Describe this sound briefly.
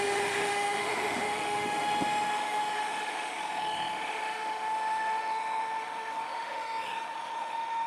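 Electric multiple unit suburban trains running past at speed: a loud rushing and clatter of wheels on the rails, with a steady whine that rises slowly in pitch.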